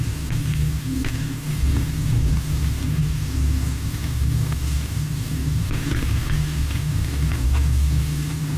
rainwater tank, Lokovec, Slovenia - drops of molted frost
quiet lands ... where silence is literary audible
Čepovan, Slovenia, 1 January 2016